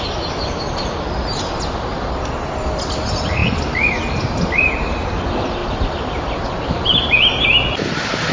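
Outdoor street background noise with small birds chirping in short groups of quick high chirps. About seven and a half seconds in, the chirps stop and a louder, steady hiss of street noise takes over.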